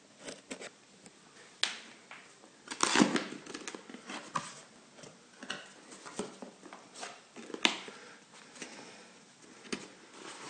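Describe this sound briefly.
Cardboard box and paper packing being handled.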